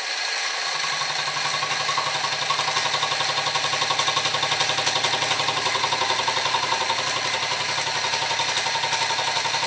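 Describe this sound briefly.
Grizzly mini mill's spindle motor running steadily, driving a flycutter held in a 3D-printed PLA MT3 collet while facing aluminum.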